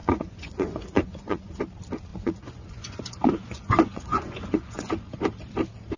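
Close-miked chewing with the lips closed: wet mouth clicks and smacks at an irregular pace, about two to three a second, that cut off suddenly near the end.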